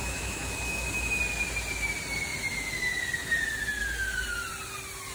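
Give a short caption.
Haas ST-45L CNC lathe spindle turning its 18-inch chuck as the spindle speed is changed.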